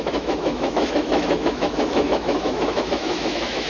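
A small train running along track, with a rapid, even rhythmic beat.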